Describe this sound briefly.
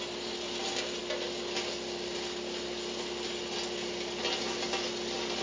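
Large tandem double-drum road roller's diesel engine running at a steady pitch as the machine rolls closer, growing steadily louder, over a gritty hiss of gravel under its steel drums as it compacts the runway's gravel base.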